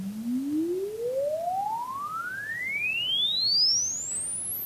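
A sine sweep for a Room EQ Wizard frequency-response measurement, played through a Presonus R65 studio monitor that has been converted to passive, with a 4-ohm wire-wound resistor in series and the back panel on. One pure tone rises smoothly from low bass to the top of hearing over about five seconds, then cuts off.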